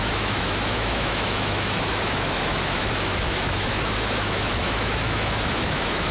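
Floodwater splashing and rushing against a vehicle as it drives through a flooded road: a steady, even wash of water noise, with a low steady hum from the vehicle underneath.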